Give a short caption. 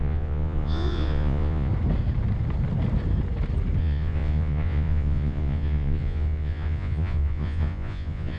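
Wind buffeting a helmet-mounted camera's microphone at downhill speed, over the rumble of knobby tyres on a dirt trail and the rattle and clack of a GT Fury downhill mountain bike over rocks and bumps.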